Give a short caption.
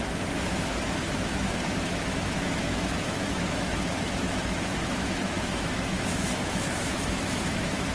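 A steady mechanical drone with a low hum, unchanging in level.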